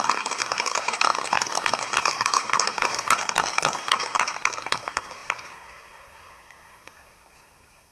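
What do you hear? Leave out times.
Large crowd applauding steadily.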